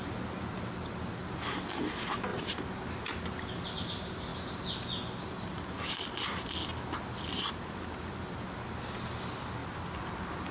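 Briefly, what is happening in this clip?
Steady chirring of crickets or other insects, with a few short clicks and soft wet smacks as ripe mayapples are torn open and eaten, seeds and all.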